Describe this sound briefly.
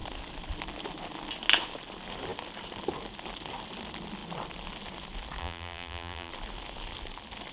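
Axe chopping and splitting wood on a chopping block.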